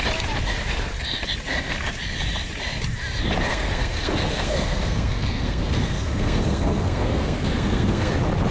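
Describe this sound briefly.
Downhill mountain bike ridden fast down a dirt track, heard from the bike-mounted camera: wind buffeting the microphone, tyres on loose dirt and the bike rattling over bumps, with a few short high squeals from the brakes.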